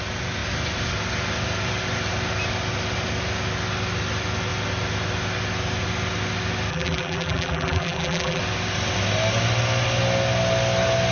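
A work machine's engine running steadily with a low drone, growing a little louder about nine and a half seconds in.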